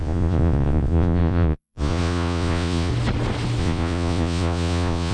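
Fishing boat's motor running under way, with heavy wind buffeting the microphone and water rushing past. The sound breaks off sharply for a moment about one and a half seconds in, then resumes with a steady engine hum standing out.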